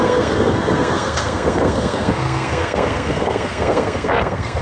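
Side-by-side utility vehicle driving over a rough dirt ranch track: steady engine and tyre noise with irregular clattering knocks as it jolts over the bumps.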